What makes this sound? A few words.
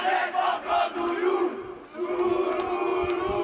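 team chant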